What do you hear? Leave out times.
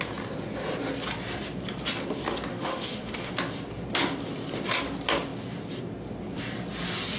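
Puzzle lamp pieces being rubbed, bent and hooked into one another by hand.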